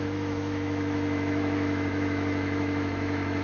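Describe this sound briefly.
Engine running steadily, with two brief rises in pitch.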